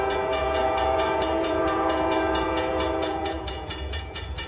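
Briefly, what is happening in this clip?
Diesel freight locomotive air horn sounding the grade-crossing signal: two long blasts, one short and a final long one, growing louder as the train approaches.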